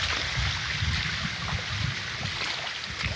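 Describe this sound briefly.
Shallow, muddy runoff water running over the ground as it spills out of a farm dam after heavy rain: a steady rush of flowing water.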